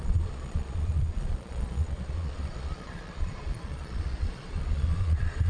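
Boeing 747-8's four GE GEnx jet engines rumbling loudly and unevenly as the airliner rolls out along the runway after landing, with a faint high engine whine above the rumble.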